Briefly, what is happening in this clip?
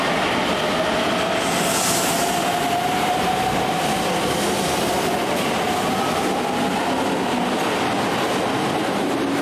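Subway trains moving at an underground station platform.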